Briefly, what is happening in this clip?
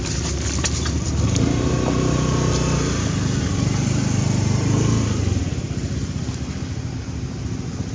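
A motor vehicle, likely a motorbike, passing close by.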